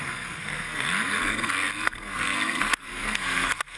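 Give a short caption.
2013 Honda CRF250R's single-cylinder four-stroke engine revving up and down repeatedly through the gears, heard from a helmet-mounted camera. The helmet visor squeaks over the bumps.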